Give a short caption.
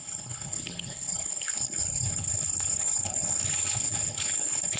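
Steady high-pitched drone of night insects, with soft splashes and sloshing of water from wading in a shallow river.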